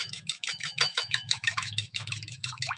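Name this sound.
stirring utensil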